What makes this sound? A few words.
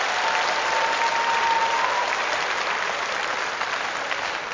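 audience applause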